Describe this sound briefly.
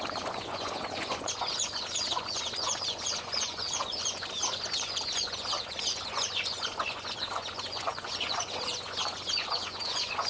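Chickens and other birds calling: many short, high chirps overlapping throughout, with clucking.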